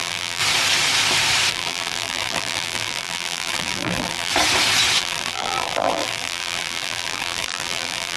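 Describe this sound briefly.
Steaks sizzling on a hot electric contact grill plate, a steady frying hiss.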